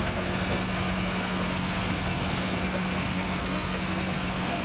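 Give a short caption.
John Deere 5310 tractor's diesel engine running steadily with a steady hum, powering a front-mounted Gahir multi-crop harvester that cuts and threshes standing paddy. A few light ticks sound over the machinery.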